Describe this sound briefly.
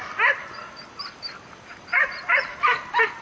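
A dog barking.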